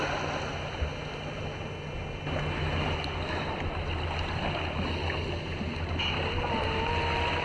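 Steady water and wind noise as a sea kayak is paddled in slowly over calm water toward the beach. A faint, slowly rising whine comes in during the last three seconds.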